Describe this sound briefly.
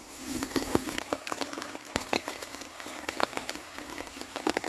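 Rain falling on a tent's fabric, heard from inside the tent: a steady scatter of many small, irregular taps.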